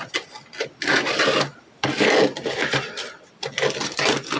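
A clear plastic case of silicone earplugs being worked open by hand: plastic crackling and clicking in several short bursts.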